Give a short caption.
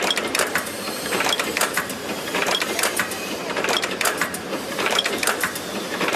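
SGL-2 twisted-chain making machine running, its tooling bending and twisting wire into chain links.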